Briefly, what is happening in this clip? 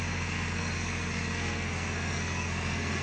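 Tractor diesel engine running steadily under raised revs, driving the hydraulic tipper that lifts a trailer bed loaded with sand.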